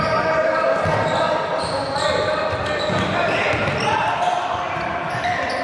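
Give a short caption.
A basketball dribbling on a hardwood gym floor, with repeated short bounces under shouting players' and spectators' voices that echo in a large gym.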